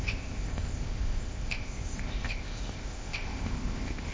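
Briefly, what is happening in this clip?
Small birds giving many short, thin, high calls and chirps in quick succession, some sliding downward, over a steady low rumble.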